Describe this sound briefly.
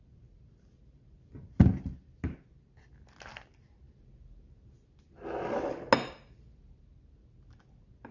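Eating sounds picked up close: quiet chewing and fingers handling fried milkfish and rice, with scattered small clicks.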